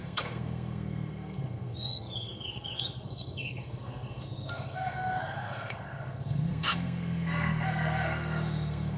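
Rooster crowing, with a small bird chirping about one and a half to three and a half seconds in, over a steady low hum. Two sharp clicks, one near the start and one about six and a half seconds in.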